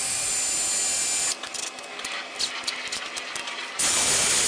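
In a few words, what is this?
cordless drill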